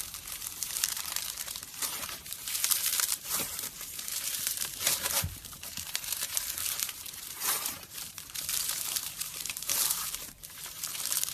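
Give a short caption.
Blue foam-bead slime (floam) being squeezed, kneaded and pulled apart by hand, crackling and crunching in repeated irregular bursts as the beads rub and break apart.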